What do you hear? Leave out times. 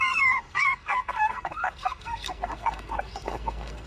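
Young puppies whimpering and squealing: many short, high-pitched cries in quick succession.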